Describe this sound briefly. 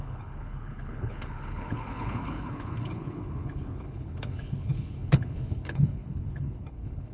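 Car cabin noise while driving: a steady low engine and road rumble, with scattered sharp rattles and clicks.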